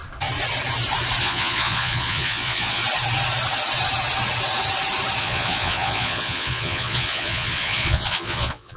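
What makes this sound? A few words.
water tap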